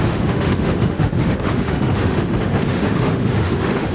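Storm wind buffeting the microphone in a loud, steady low rumble, with heavy surf breaking on the rocky shore beneath it.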